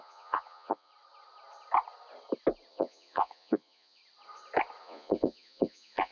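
Hand-cranked plastic circular knitting machine being turned, its needles clicking as they pass around the ring: an uneven run of sharp clicks.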